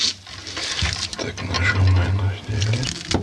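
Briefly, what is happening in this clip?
Stiff polypropylene broom bristles crackling and rustling as thin copper wire is threaded and pulled through them by hand, with scattered sharp clicks and scratches.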